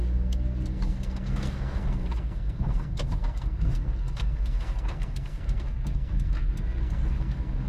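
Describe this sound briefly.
Cab-interior engine and road noise from a 1995 Daihatsu Hijet's 660cc three-cylinder engine while driving, a steady low rumble.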